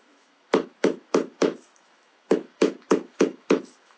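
Claw hammer striking the end of a dried corncob to drive it onto a steel rod as a handle: a run of four quick, dull knocks, a short pause, then six more.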